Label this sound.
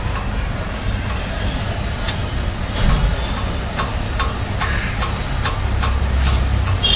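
ticking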